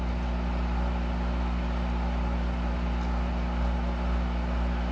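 1983 Monarch 10EE lathe running with its spindle turning, a steady, even hum made of several low tones and no cutting noise.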